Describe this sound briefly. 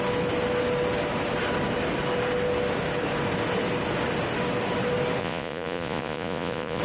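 Corrugated box turn conveyor and prefeeder machinery running: a steady mechanical rumble under a constant hum.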